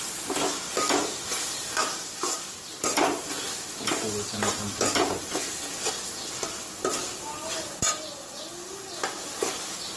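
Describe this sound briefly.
Metal ladle stirring boiled chickpeas through a sizzling masala in a metal kadai, scraping and clinking irregularly against the pan over a steady frying sizzle.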